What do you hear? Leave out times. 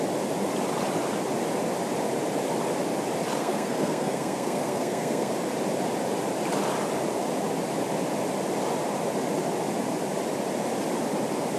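Fast-flowing river rapids rushing steadily, a constant wash of moving water.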